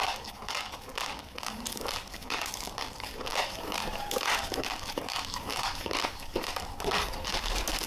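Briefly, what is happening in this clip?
Raw uncooked rice being crunched and chewed, a dense run of rapid crackling grain-cracks, mixed with the crinkle of the plastic bag and the rustle of grains as a hand scoops them out.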